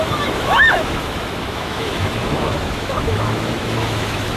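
Choppy inlet water and wind on the microphone, with one short rising-and-falling shout about a second in. Near the end a boat engine starts a steady low idle.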